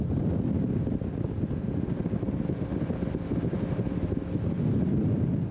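Bass boat underway: the outboard motor running steadily, mixed with wind rushing over the microphone and the hull moving through the water.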